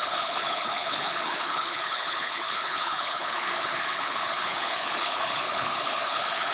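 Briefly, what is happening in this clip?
Hoston C6266Y heavy manual engine lathe running under power with its chuck spinning: steady mechanical noise from the headstock gearing with a whine in several fixed pitches.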